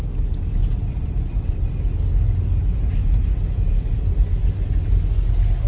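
Car engine and tyres making a steady low rumble, heard from inside the cabin while creeping along a snowy road.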